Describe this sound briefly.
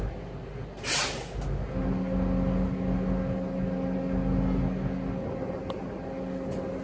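Vehicle engine running steadily.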